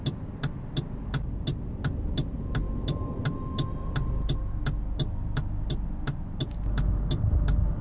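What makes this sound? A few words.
ticking, car engine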